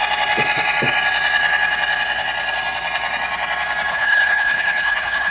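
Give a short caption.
Model freight train running along plastic track: a steady whine from the locomotive's electric motor over the hiss and rattle of the wheels on the rails.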